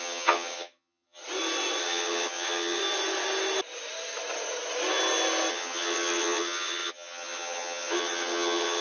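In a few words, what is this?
cordless drill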